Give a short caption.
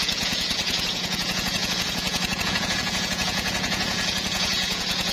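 Homemade engine-driven circular sawmill ripping a hardwood log lengthwise: the engine runs steadily under load beneath the high, steady hiss of the large blade cutting through the wood.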